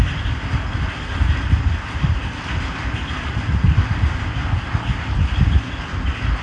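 Wind buffeting the microphone outdoors, an uneven, gusty low rumble with a faint steady hiss behind it.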